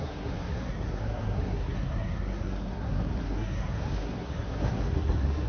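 Wind buffeting the microphone on the open deck of a moving ferry, over the steady rush of water along the hull.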